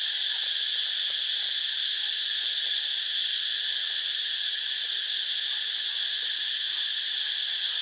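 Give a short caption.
Steady insect chorus: a continuous high-pitched buzzing drone that holds unchanged throughout.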